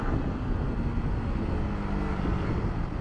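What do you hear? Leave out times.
Yamaha motorcycle running at road speed, its engine note under a steady rumble of wind on the rider's microphone.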